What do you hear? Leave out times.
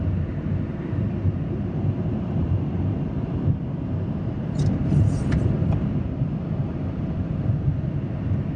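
Steady low engine and tyre rumble heard inside a moving car's cabin, broken by a few brief sharp clicks or knocks.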